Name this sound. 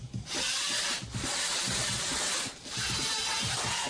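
toy robot motor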